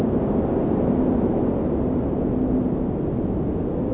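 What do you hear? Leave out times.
Wind buffeting a handheld phone's microphone outdoors: a steady low rumble with a faint hum under it.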